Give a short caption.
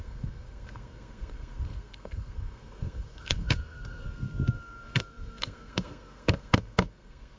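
Honey bees buzzing steadily around an opened hive.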